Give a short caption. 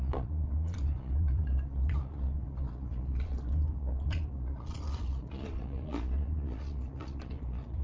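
Close-miked chewing and mouth sounds of a person eating rice and fried chicken with the fingers, with many small irregular clicks and crunches, over a steady low hum.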